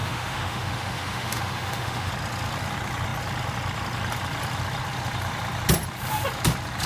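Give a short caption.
Diesel engine of a Pierce fire ladder truck running steadily.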